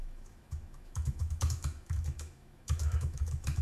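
Typing on a computer keyboard: quick runs of keystrokes with a short pause about halfway through.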